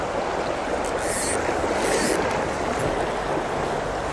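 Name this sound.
river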